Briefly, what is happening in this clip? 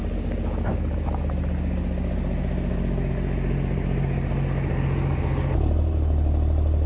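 Straight-piped Kenworth C500's Cummins ISX diesel idling with a steady low rumble.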